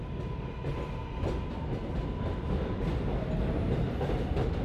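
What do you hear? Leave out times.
New York City subway train passing at speed: a dense rumble and rattle of the cars with repeated clicks of the wheels over the rails.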